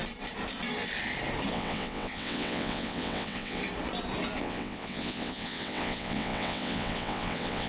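Metal workshop din: continuous clattering and clinking of metal pots and parts over a steady low rumble.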